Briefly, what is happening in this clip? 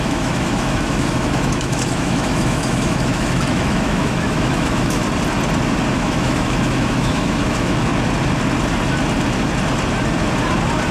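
Fire truck's diesel engine running steadily under load at a fire scene.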